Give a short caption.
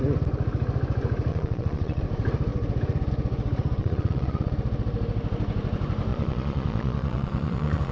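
Motorcycle engine running steadily while riding, with road and wind noise.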